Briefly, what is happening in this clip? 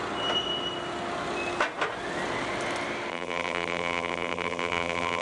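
Heavy diesel machinery: a wheel loader's engine running.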